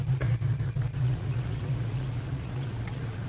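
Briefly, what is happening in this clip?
Crickets chirping in a fast, even pulse.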